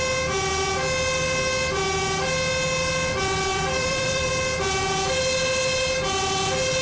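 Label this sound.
siren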